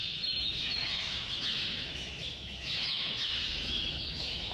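Small birds chirping and twittering in a high, busy chorus, swelling about once a second.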